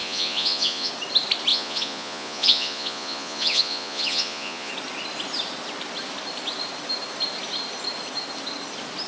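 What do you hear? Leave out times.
High-pitched bird chirps and calls over steady outdoor background noise.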